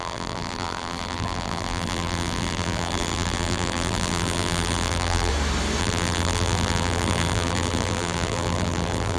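Diesel locomotive engine running under load as it moves off slowly: a low, steady rumble that builds over the first couple of seconds, its pitch rising slightly.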